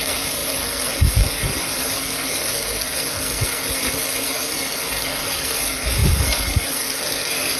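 Indoor cycling smart trainer running under steady pedalling: a steady mechanical whir with a faint low hum. Two short clusters of low thumps come about half a second in and again about five and a half seconds in.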